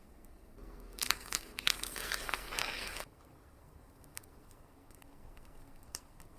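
Soft cheesecake filling being scraped from a bowl into a paper-lined cake tin, with a crinkling, clicky noise for about two seconds that cuts off suddenly. After that only a few faint clicks.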